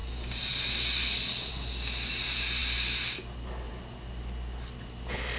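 Horizon Tech Arctic sub-ohm vape tank hissing for about three seconds as air is drawn through it while the coil fires at around 60 watts, followed near the end by a short breathy exhale.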